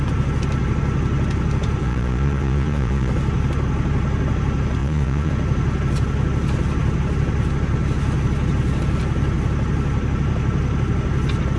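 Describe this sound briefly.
Semi-truck diesel engine idling steadily, heard from inside the cab: an even low rumble with a thin steady whine above it.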